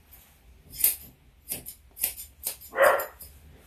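Curved grooming scissors cutting a dog's long tail fur: a handful of short, crisp snips spread over a few seconds.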